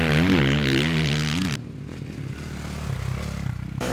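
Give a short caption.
Motocross dirt bike engines, a 450 among them, revving hard on the track. The pitch climbs and falls again and again as the bikes accelerate, shift and back off, with a few brief lulls.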